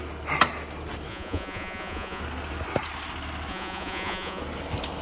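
A heavy diesel engine running steadily, a low even hum, with a sharp knock about half a second in and a couple of fainter clicks later.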